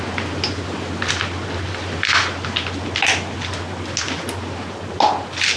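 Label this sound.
immersion blender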